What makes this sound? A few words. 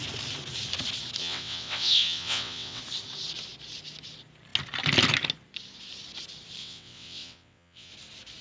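whiteboard wiping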